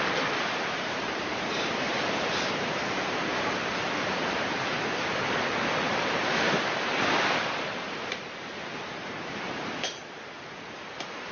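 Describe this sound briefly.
Water rushing and sloshing around a camera held just below the surface.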